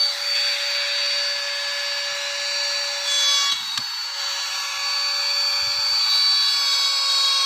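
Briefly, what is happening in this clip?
Handheld electric trim router running at speed and cutting into a wooden block: a steady high whine over the rasp of the bit in the wood.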